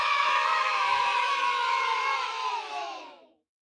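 A group of children cheering together in one long shout, their voices sliding slowly down in pitch, fading out after about three and a half seconds.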